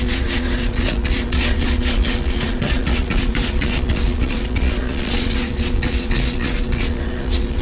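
Round bristle wax brush scrubbing dark wax into a rough, textured paste finish on a wooden frame, with quick repeated back-and-forth rubbing strokes.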